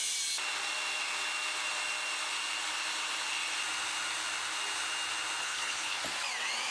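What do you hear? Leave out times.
Power tools cutting steel square tubing: an angle grinder with a cut-off wheel.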